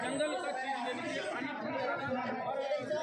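A man talking, with other voices chattering around him.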